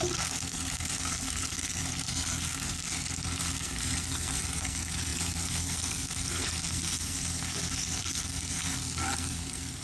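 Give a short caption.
Food frying and sizzling in a pan, with many small crackles over a steady low hum.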